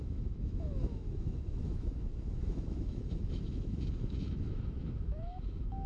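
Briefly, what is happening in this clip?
Wind buffeting the camera microphone as a paraglider flies a low final glide: a steady, loud rumbling rush.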